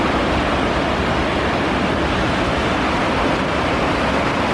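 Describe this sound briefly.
Steady rushing of churning water in a ship's wake, the foaming propeller wash behind the stern, with a low rumble underneath.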